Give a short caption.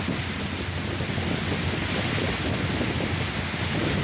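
Wind buffeting the microphone over the rush of the sea and the ship's churning wake, with a steady low hum underneath.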